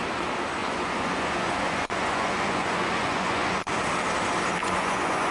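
Steady, even road-traffic noise, with the sound cutting out for an instant three times.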